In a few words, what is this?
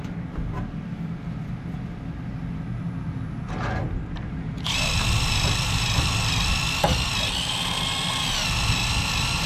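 cordless driver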